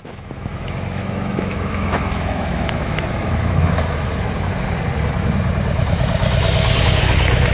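Motorcycle engine running steadily, fading in over the first second. A hissing rush joins it about six and a half seconds in.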